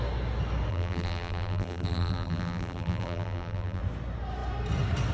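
Basketballs bouncing on a hardwood gym floor, with indistinct voices in the background.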